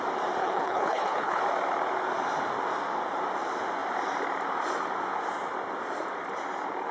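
Steady street traffic noise from passing vehicles, swelling slightly one to two seconds in and easing off toward the end.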